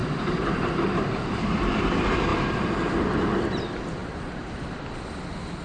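A vehicle passing through the city street: a rumble that swells about half a second in, peaks near the middle and fades away, over a steady low city hum.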